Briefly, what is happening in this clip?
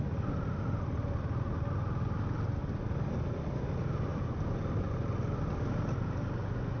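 KTM Duke 250 single-cylinder motorcycle engine running steadily while riding in city traffic, with a constant low rumble of engine and wind noise on a chest-mounted camera and other motorcycles and vehicles running around it.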